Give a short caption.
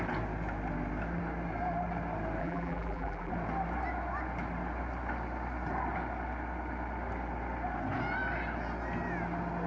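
A Hyundai wheeled excavator's diesel engine runs steadily as the machine drives over rough, muddy ground. A few sharp knocks sound over the drone.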